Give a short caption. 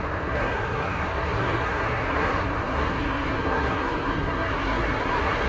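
Vintage two-stroke racing snowmobiles running hard past on an ice-and-snow track, their engines revving up and down as they pass. Several sleds are heard in turn, and the sound changes abruptly a few times.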